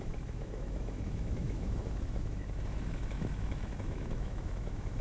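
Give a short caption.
Paramotor engine running low under wind noise on the microphone.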